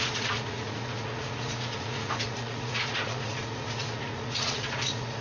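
Room tone of a small room: a steady low hum with scattered small clicks and light knocks, the handling sounds of people sitting at a table.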